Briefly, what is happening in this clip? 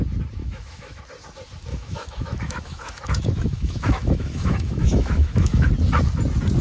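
Several dogs playing rough close to the microphone, with a heavy low rumbling noise through much of it and a few short dog vocalisations.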